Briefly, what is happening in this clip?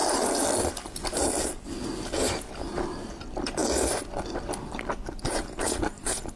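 Noodles being slurped from a bowl of spicy soup, with chewing in between.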